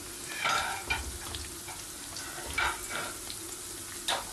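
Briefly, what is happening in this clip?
Pastries frying in hot oil in a steel frying pan: a faint, steady sizzle with scattered clicks and knocks.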